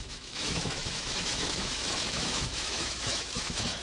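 Clear plastic packaging bag crinkling and rustling as a wrapped fairing piece is handled, a continuous rustle that is loudest a little past the middle.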